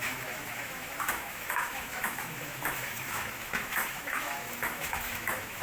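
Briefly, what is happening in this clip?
Table tennis rally.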